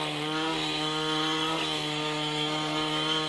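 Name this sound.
chainsaw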